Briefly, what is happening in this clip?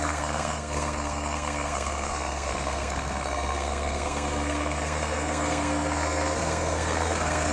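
Belarus 510 tractor's diesel engine running steadily under heavy load while pulling a cultivator deep through the soil, its exhaust blowing thick black smoke.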